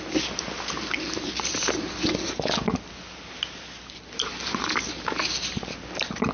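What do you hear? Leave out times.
Close-miked mouth sounds of eating a soft-serve ice cream cone: wet licking, smacking and biting into the ice cream.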